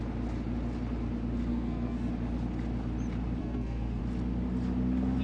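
Off-road 4x4's engine running at low speed, heard from inside the cab, steady, then rising slightly in pitch and loudness near the end.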